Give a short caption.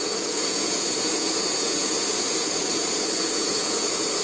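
Optimus Crux gas canister stove burning with a steady hiss under a pot of water that is heating but not yet boiling.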